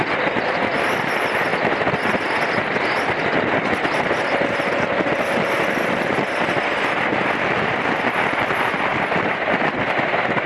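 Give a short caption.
Steady rush and crackle of wind buffeting the microphone of a camera on a moving BMW F700GS motorcycle, with the bike's parallel-twin engine running underneath.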